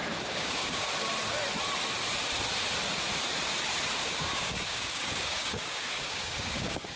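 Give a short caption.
Thunderstorm: heavy rain pouring down steadily.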